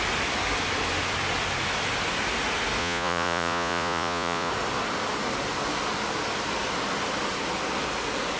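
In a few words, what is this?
rain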